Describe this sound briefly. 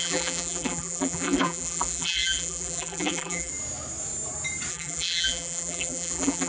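Ice being put onto bottled beer in a plastic tub.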